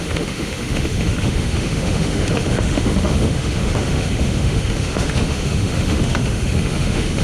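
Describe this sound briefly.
Mountain bike rolling down a grassy, bumpy trail: a steady rumble of tyres and wind on the microphone, with the bike rattling and clicking over the ground.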